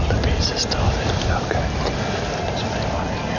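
Hushed whispering between two men, over a steady low rumble of background noise.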